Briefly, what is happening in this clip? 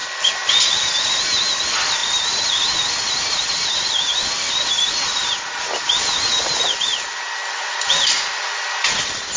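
Pneumatic grinder running against the steel of a worn hitch bore, cleaning it up: a high whine that wavers in pitch as it is pressed in and eased off, over a steady air hiss.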